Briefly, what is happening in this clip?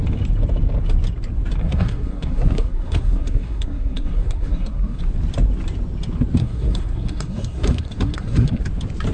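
Tow truck driving, heard from inside the cab: a steady low rumble of engine and road noise with scattered small clicks and rattles.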